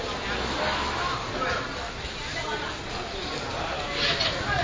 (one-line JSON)
{"title": "Xinxing Rd., Banqiao Dist., New Taipei City - Walking in the traditional market", "date": "2015-07-31 07:11:00", "description": "Walking in the traditional market, Traffic Sound", "latitude": "25.01", "longitude": "121.46", "altitude": "17", "timezone": "Asia/Taipei"}